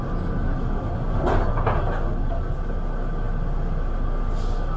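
Interior of an automated airport people-mover train car: the sliding doors shut with a short clatter about one and a half seconds in, over the car's steady low rumble and thin electrical hum.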